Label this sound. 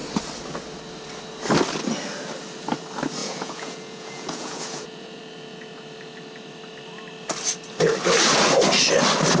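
vehicle engine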